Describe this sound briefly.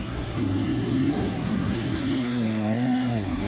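Off-road enduro motorcycle engine revving hard and constantly rising and falling in pitch as the throttle is opened and chopped through a timed test section.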